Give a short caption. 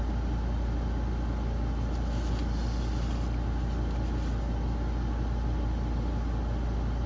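Steady low background hum, unchanging throughout, with a few faint brief noises now and then.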